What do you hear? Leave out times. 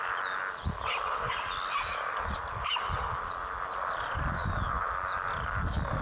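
Green and golden bell frogs calling from a pond, a dense croaking chorus.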